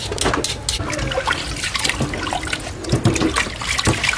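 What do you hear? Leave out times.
Water splashing and trickling, with frequent short sharp clicks and knocks throughout.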